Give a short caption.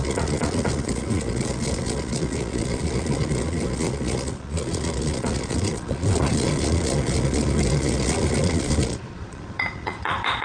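Wooden pestle grinding sesame seeds in a ceramic grinding bowl.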